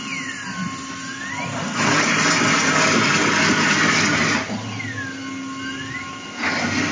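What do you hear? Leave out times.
Wall printer running.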